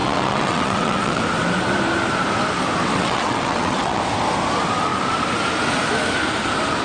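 Emergency vehicle siren wailing, its pitch rising and falling slowly about every four seconds, over the steady noise of city street traffic.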